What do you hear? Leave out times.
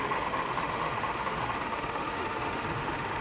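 HO-scale model steam train, an IHC 2-10-2 with a Tsunami 2 sound decoder pulling a string of coal hoppers, running steadily along the track: an even mechanical engine sound with faint repeated ticks.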